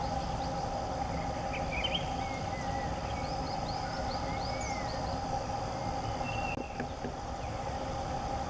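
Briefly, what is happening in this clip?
Forest ambience.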